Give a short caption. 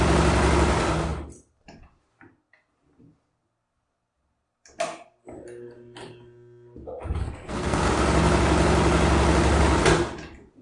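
Electric domestic sewing machine stitching a fabric bag's side seam in stops and starts.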